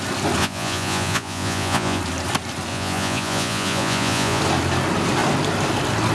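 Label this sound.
cleaver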